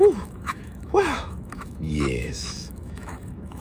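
A man laughing in three short bursts of falling pitch in the first half, over a spoon stirring thick oatmeal in a metal pot.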